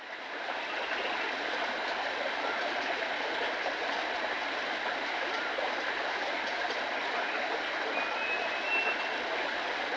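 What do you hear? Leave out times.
Steady rushing noise at an even level.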